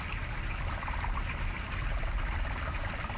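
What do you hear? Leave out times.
Outdoor backyard ambience.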